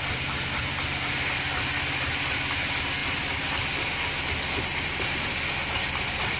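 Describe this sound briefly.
Sawmill machinery running steadily: a continuous low engine hum, idling while logs are loaded rather than cutting.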